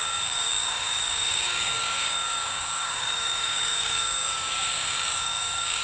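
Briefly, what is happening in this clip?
Blade mCP X micro RC helicopter hovering: a steady high-pitched whine from its electric motors and spinning rotors.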